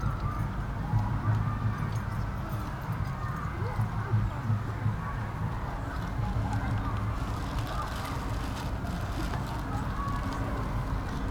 Tempelhofer Feld, Berlin, Deutschland - Berlin Sonic Places: Max Eastley, aeolian harps
Max Eastley on aeolian harps. The project Klang Orte Berlin/Berlin Sonic Places was initiated by Peter Cusack in the frame of his Residency at The DAAD Artists-in-Berlin Program and explores our relationship with and the importance of sound in the urban context.
Berlin, Germany